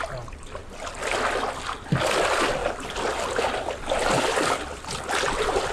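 Water splashing and swishing as a person wades through thigh-deep floodwater pushing a small boat by its bow, swelling in surges with his strides.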